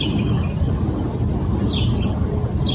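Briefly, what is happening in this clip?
A bird calling over and over.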